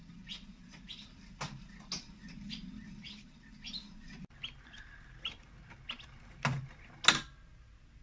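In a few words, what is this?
bird automaton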